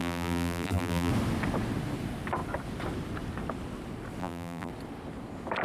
南田村, Daren Township - Sound of the waves
Sound of the waves, In the circular stone shore, The weather is very hot
Zoom H2n MS +XY
Taitung County, Taiwan, 5 September 2014, 15:30